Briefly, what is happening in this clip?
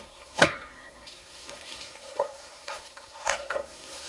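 Hatchet splitting a log of firewood on a wooden chopping stump.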